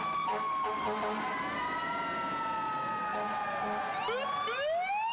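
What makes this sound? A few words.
siren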